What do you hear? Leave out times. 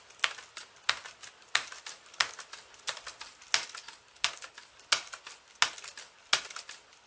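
Rainwater dripping onto a hard surface.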